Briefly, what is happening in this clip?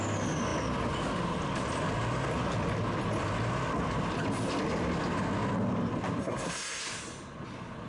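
Diesel engine of a Labrie Automizer side-loader garbage truck running.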